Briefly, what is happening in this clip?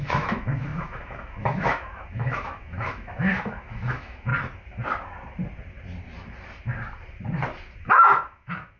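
Two dogs, a German Shorthaired Pointer and a Springer Spaniel, play-fighting.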